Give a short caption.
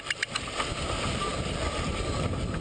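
Wind buffeting the microphone over water rushing along the hull of a sailboat under way in chop.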